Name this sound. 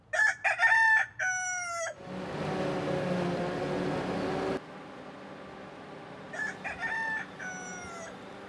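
rooster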